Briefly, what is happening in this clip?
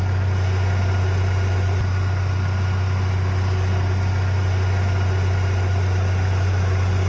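Heavy diesel engine of earthmoving machinery running steadily at constant speed: an even, low drone with no revving or pauses.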